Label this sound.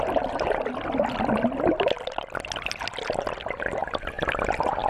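water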